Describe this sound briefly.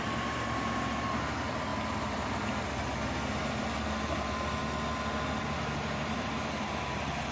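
Diesel engine of a Caterpillar 140G motor grader running steadily as it grades dirt close by, with a thin steady whine above the engine note.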